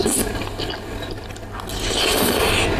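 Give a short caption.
Close-miked wet chewing and slurping of saucy instant noodles.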